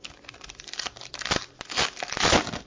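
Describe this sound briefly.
A few light clicks of trading cards being handled.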